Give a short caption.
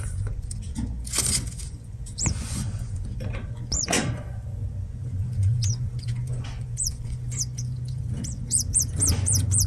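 Coleiro (double-collared seedeater) nestling's thin, high-pitched begging squeaks as the male feeds it at the nest.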